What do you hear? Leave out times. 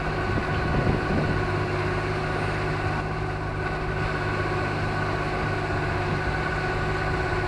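Outboard motor of a MacGregor 26-X sailboat running under way at a steady speed, a constant drone with water rushing along the hull.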